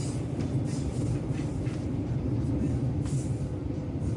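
Commuter electric train running between stations, heard from inside the car: a steady low rumble with brief high hisses now and then.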